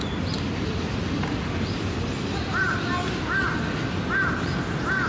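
A bird calling four times, evenly spaced a little under a second apart, starting about halfway through, each call rising and falling in pitch.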